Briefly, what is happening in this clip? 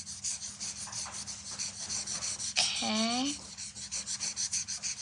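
Felt-tip marker scribbling back and forth on paper in quick, even strokes as a shape is coloured in.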